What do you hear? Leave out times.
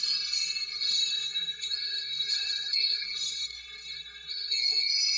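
Wind chimes tinkling: many overlapping high ringing notes for the logo intro.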